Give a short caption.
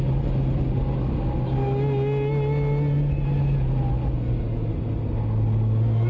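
Supercharged Mazda Miata four-cylinder engine (Eaton MP62 blower) under hard track driving, revs climbing and falling several times.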